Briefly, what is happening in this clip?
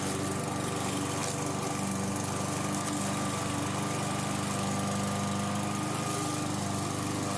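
Cub Cadet SC300HW self-propelled walk-behind lawn mower's gas engine running at a steady speed, a constant drone with no change in pitch.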